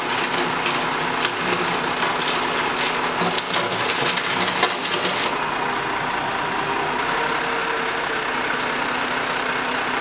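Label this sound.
truck engine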